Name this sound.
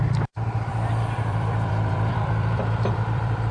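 engine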